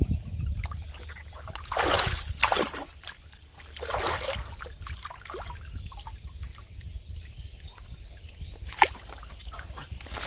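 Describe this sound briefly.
Shallow pond water sloshing and splashing as a cast net is gathered and hauled up by hand.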